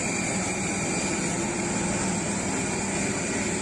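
A jet airliner's turbine running on the airport apron: a loud, steady roar with a constant high whine over it.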